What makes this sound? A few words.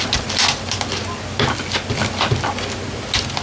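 tapping on paper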